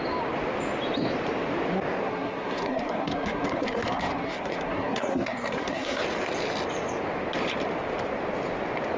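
Plastic spice sachet crinkling and tearing in someone's hands: a cluster of sharp crackles and clicks in the middle, a few more later, over a steady outdoor hiss. A bird chirps briefly near the start.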